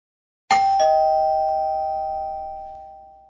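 Two-tone doorbell chime ringing once: a ding-dong, the higher note about half a second in and the lower note just after it, both ringing on and fading away over the next few seconds.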